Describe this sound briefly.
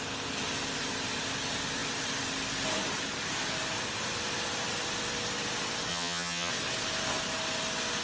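QD-600S copper wire granulator running, a steady, loud machine noise with several constant hum tones and a few short knocks.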